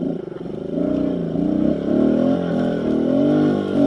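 Small dirt bike engine revving up and down under load as it climbs a steep hill, its pitch rising and falling with the throttle.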